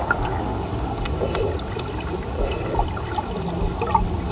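Water heard underwater: a steady wash with faint scattered small pops.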